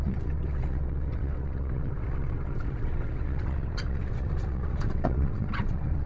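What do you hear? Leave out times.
A fishing boat's engine running with a steady low hum. Scattered sharp knocks and clicks on deck break over it.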